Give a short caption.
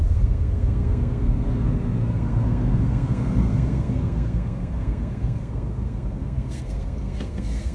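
Low, steady rumble of a car heard from inside its cabin while it crawls in city traffic, slowly fading as the car comes to a stop.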